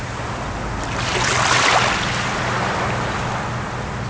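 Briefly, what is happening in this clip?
Surf breaking on a rocky shore.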